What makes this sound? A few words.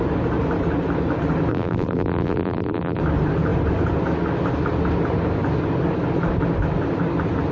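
hum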